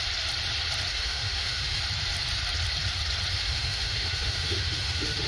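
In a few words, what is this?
water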